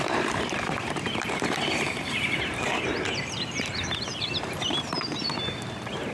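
A horse's hooves clopping on asphalt a few times as it is brought to a halt, then high chirping from a small bird and one sharp click.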